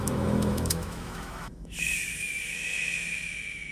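The low tail of the backing track fades away, then about two seconds in a soft hiss of static with a steady high tone starts and slowly dies down.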